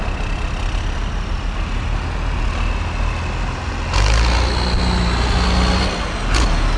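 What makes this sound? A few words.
tractor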